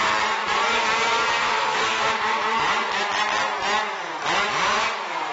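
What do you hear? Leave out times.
Two-stroke chainsaw engine revving hard at full throttle, its pitch rising and falling again and again.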